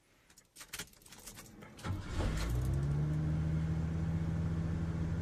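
Key clicks in the ignition, then the Ford F-150's 4.9-litre straight-six cranks briefly and starts about one and a half seconds in, settling into a steady idle.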